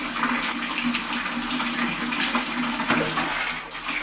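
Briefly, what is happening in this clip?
Water pouring and splashing in a tiled bathroom as a mug of water is poured over the head to rinse hair, part of a bucket-and-mug bath. The flow runs continuously with a few sharper splashes.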